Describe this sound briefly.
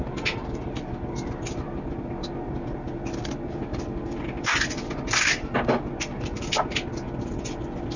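Pleated paper cupcake liners crinkling and rustling in short, scattered bursts as the cupcakes are picked up, set down and topped by hand.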